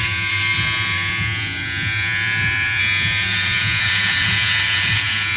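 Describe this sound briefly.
Philips OneBlade electric shaver running with a steady hum as it is run over stubble on the neck, shaving dry without gel.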